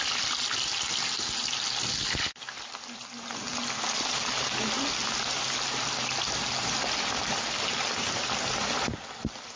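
Vegetable chunks deep-frying in a pot of hot oil: a dense crackling sizzle. It cuts out suddenly about two seconds in, returns quieter and builds up again, then drops near the end with a short click.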